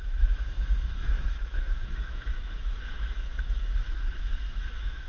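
Wind buffeting the microphone of a skier's camera as he glides down a snow slope, a steady low rumble over an even hiss.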